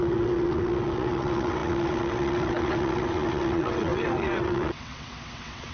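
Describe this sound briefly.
Concrete mixer truck running: a steady engine hum with a constant whine over a low rumble, with faint voices.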